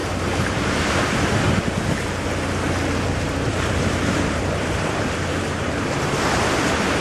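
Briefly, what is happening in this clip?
Sea rushing along a boat's hull, with wind buffeting the microphone and a steady low engine hum.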